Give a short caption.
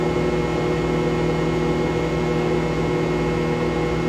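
GE over-the-range microwave oven running while it heats water: a steady electrical hum over an even whir, unchanging throughout.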